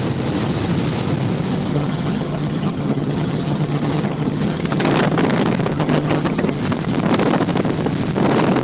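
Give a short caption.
Light helicopter's engine and rotor running steadily, heard from inside the cabin in flight.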